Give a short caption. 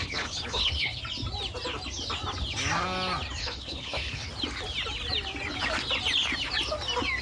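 A flock of chickens clucking and calling, with a dense chorus of many short, high calls throughout and a few lower calls now and then.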